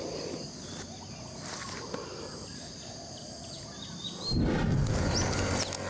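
Outdoor orchard ambience: insects holding a steady high drone, with small bird chirps. About four and a half seconds in, the sound jumps to a louder noisy rumble and rustling of footsteps through grass and dry leaves.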